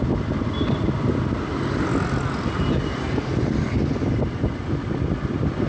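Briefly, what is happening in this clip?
Motorcycle riding through city traffic: a steady engine-and-road rumble with wind buffeting the microphone.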